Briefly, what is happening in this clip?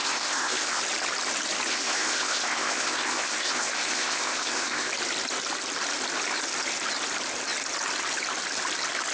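Stream flowing: a steady rush of running water with many small splashes.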